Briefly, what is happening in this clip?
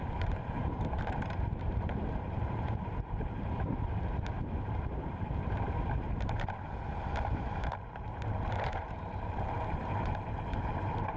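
Road bicycle riding over rough, cracked asphalt: a steady low rumble of tyre and road noise, dense with small clicks and rattles.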